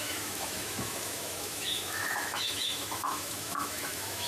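Roasted chana dal, peanuts, pumpkin seeds and cashews frying in hot coconut oil and ghee in a steel pan: a steady sizzle, with a few sharp clicks.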